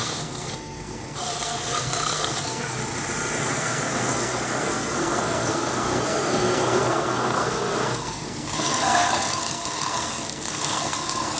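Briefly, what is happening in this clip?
Homemade wooden lathe running on its electric motor, spinning a wooden bowl while a hand-held turning tool cuts into it.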